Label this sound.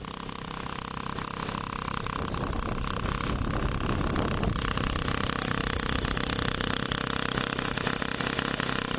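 model aircraft engine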